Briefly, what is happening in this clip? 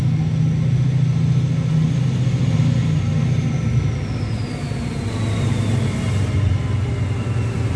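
Class 68 diesel locomotive under power, propelling its coaches out of the station.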